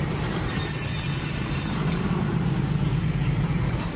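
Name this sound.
train horn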